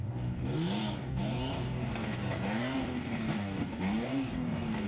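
Sports car engine revving up and down, four swells about a second apart, over the steady hum of another engine idling.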